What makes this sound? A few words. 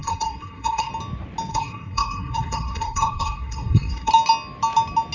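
cowbell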